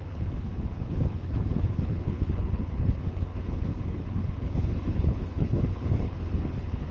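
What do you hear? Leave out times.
Kawasaki Versys 300 parallel-twin motorcycle engine running while riding over a cobblestone road, with tyre rumble from the stones.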